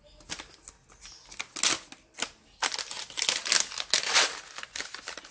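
Coffee bean bag crinkling and crackling as it is handled and opened, in irregular bursts of sharp rustles that grow denser in the middle and end with a rougher rustle.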